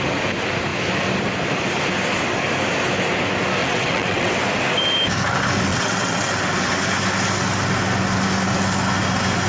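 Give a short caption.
Diesel engines of heavy equipment (excavators and a Caterpillar bulldozer) running under load while pulling a mired excavator out of mud. The engine note steps up and down several times.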